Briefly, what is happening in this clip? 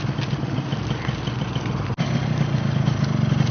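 A small step-through motorcycle's engine runs steadily as the bike rides toward the camera.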